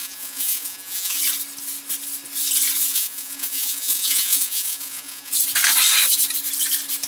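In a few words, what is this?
grout sponge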